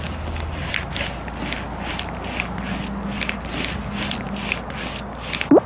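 Paper banknote crinkling and rustling in short, even bursts, about two to three a second, as the note creeps along. Near the end a quick, loud tone slides sharply down in pitch.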